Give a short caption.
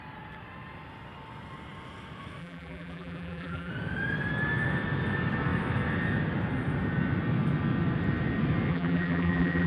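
Airbus A321-231 jet airliner's twin IAE V2500 turbofans spooling up for takeoff.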